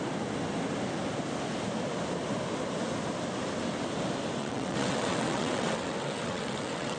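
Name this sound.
ocean waves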